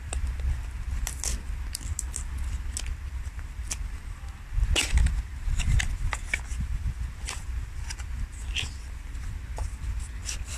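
Cardboard smartphone box being opened by hand: a series of separate sharp clicks and snaps as the paperboard lid and flaps are pulled free, the loudest about four and a half seconds in, over a steady low rumble.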